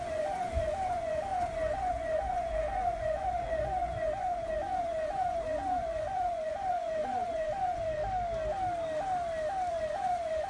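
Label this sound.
siren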